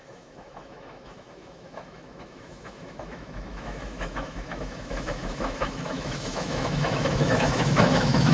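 Soviet L-class steam locomotive L-2180 approaching with its train, growing steadily louder as it comes near: sharp exhaust beats over a rising hiss of steam, loudest near the end as it passes close by.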